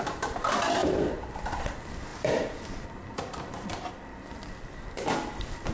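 Bowls knocking and clattering as they are taken out of a low kitchen cabinet shelf: a string of separate knocks with short pauses.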